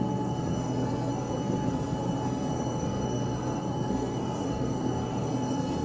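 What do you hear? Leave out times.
Steady engine and airflow noise in the passenger cabin of an Embraer ERJ-145 in flight, from its rear-mounted Rolls-Royce AE 3007 turbofans: an even rushing drone with a few constant whining tones over it.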